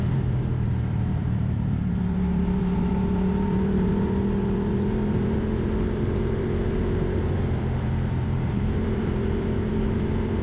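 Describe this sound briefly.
Ducati Diavel's L-twin engine running under way. Its pitch climbs slowly and drops suddenly several times along the way, over a steady low rumble.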